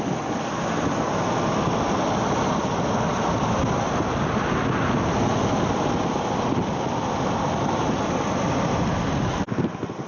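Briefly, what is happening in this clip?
Road and wind noise of a car driving along.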